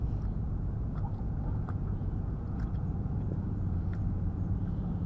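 A metal spoon scraping and clinking in a metal pot as rice is stirred into broth, a few light, scattered clicks over a steady low hum.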